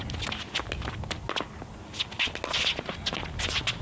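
Pickleball rally: several sharp pops of paddles striking the hollow plastic ball in quick succession, with players' shoes shuffling and scuffing on the hard court.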